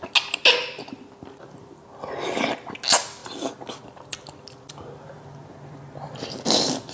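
A person slurping and sucking soft, slow-stewed pork trotter into the mouth, with chewing and lip-smacking noises between. The loudest slurps come around the start, about two and a half seconds in and about six and a half seconds in, with a couple of sharp clicks near one second.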